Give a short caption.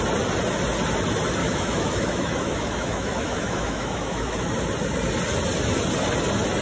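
Small sea waves breaking and washing up a sandy beach.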